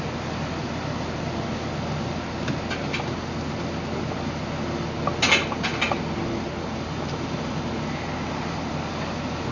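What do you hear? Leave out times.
Steady background hum and hiss, as from a running motor or traffic, with a few sharp clicks and knocks scattered through it.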